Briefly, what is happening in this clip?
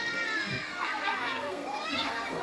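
A crowd of children talking over one another, many high young voices overlapping in a continuous babble.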